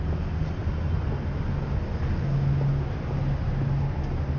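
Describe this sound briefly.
City street traffic: a steady low engine hum from vehicles on the street.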